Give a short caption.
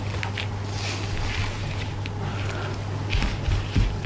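Ribbon scraps rustling as they are handled and sorted on a work table.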